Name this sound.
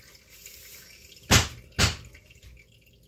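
knocks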